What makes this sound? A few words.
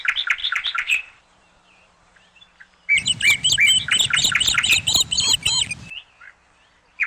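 bird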